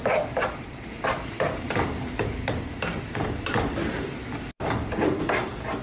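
A spatula scraping and tapping against a nonstick frying pan as an egg is scrambled through instant noodles, in irregular strokes a few times a second.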